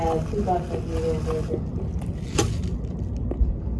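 A person speaking briefly, then a single sharp click about two and a half seconds in, over low background room noise.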